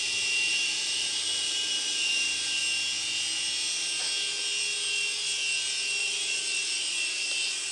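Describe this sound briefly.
Mini RC helicopter's small electric motors and coaxial rotors whining steadily in flight.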